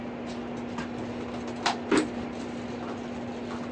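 Two short clicks from handling a foam RC airplane about two seconds in, a faint one followed quickly by a sharp louder one, over a faint steady low hum.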